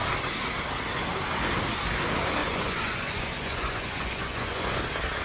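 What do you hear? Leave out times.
Steady rush of ocean surf breaking on the beach, with wind buffeting the phone's microphone.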